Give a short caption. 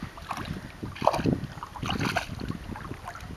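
Young boxer dog wading through shallow water, its paws splashing in irregular bursts.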